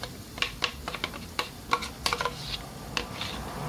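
A metal spoon scraping and tapping ground raw mango out of a grinder jar into a glass bowl, making a string of sharp, irregular clicks.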